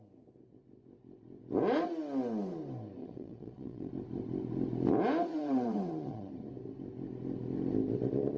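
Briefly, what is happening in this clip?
Kawasaki Z800's inline four-cylinder engine running through a Lextek GP8C carbon-fibre aftermarket silencer while the bike stands still.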